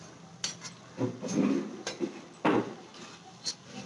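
Steel slotted skimmer clinking and scraping against an iron kadhai and a steel plate while fried vadas are lifted out of the oil: a series of sharp metallic clinks, the loudest about two and a half seconds in.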